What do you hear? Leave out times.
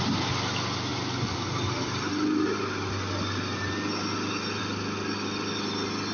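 Kubota L4508 tractor's diesel engine running steadily under load as it works a flooded, muddy field.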